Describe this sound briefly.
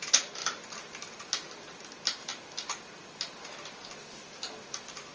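Light, irregular clicks and taps of small plastic and metal parts being handled and fitted on a transmission valve body, as the shift solenoids and their retaining bracket are set in place on the conductor plate.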